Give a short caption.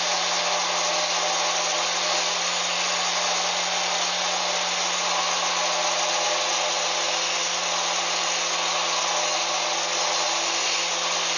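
Angle grinder with a new wheel running steadily at full speed, grinding down a weld on a steel mini bike frame to make the foot peg fit. It gives a steady whine over a dense hiss, the grinder's pitch barely dipping as it bears on the metal.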